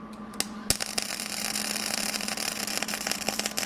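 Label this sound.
MIG welder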